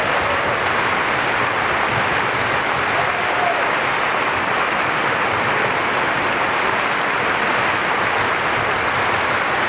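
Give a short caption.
Large concert-hall audience applauding steadily.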